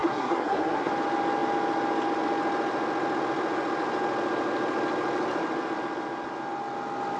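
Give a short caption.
Tractor engine idling steadily, with a constant whining tone over it.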